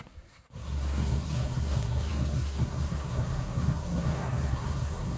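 Indoor bike trainer running under a road bike being pedalled: a steady low drone that starts suddenly about half a second in.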